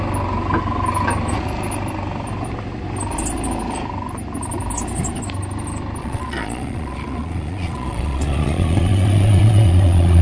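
A motor vehicle's engine running steadily, growing louder for a couple of seconds near the end, with faint high chirps over it in the first half. The sound drops out abruptly for a moment just before the end.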